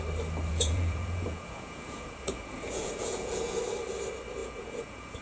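Utility knife blade drawn slowly along a heavy steel ruler through mat board: a scratchy scraping cut with a couple of small clicks. A low hum stops about one and a half seconds in.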